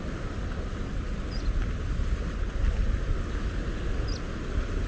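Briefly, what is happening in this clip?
Outdoor background of wind rumbling on the microphone and the sea.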